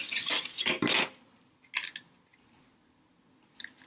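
A cluster of light clicks and knocks in about the first second, from a compact eyeshadow palette case being handled, then a few faint ticks.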